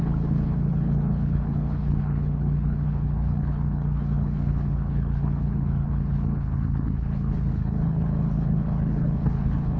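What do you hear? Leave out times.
Yamaha MT-07's 689 cc parallel-twin engine, breathing through an aftermarket Akrapovic exhaust, running under way at a steady pitch while the motorcycle cruises along a dirt road.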